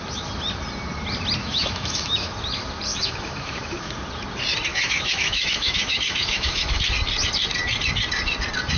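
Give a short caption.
Rust being rubbed off a swing set's steel pipe frame by hand with an abrasive.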